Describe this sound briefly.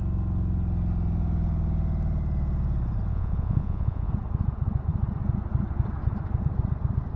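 2022 Indian Chief Bobber Dark Horse's Thunderstroke 116 V-twin on its stock exhaust, running steadily at road speed.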